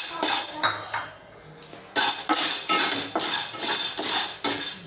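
Sago pearls being dry-roasted in a nonstick wok, stirred with a wooden spatula: the pearls rattle and the spatula scrapes across the pan in repeated strokes, about two to three a second, with a short pause a little over a second in.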